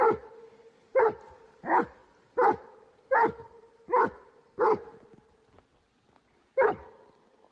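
A Dobermann barking: seven barks in a steady run, then one more bark after a short pause.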